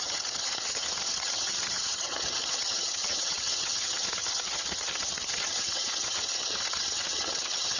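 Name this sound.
welding arc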